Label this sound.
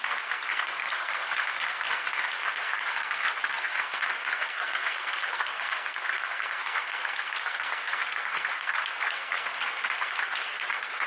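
applause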